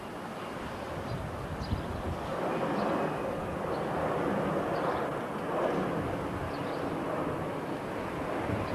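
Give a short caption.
Outdoor city ambience heard from a rooftop.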